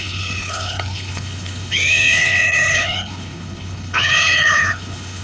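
Domestic cat meowing: short, fainter meows in the first second, then two loud, drawn-out meows of about a second each, around two and four seconds in.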